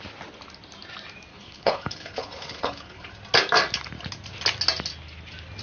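A steel kadai clanking and scraping against a stainless steel bowl as chicken curry is tipped out of it into the bowl. The clatters come in a few separate bunches, the loudest a little past halfway.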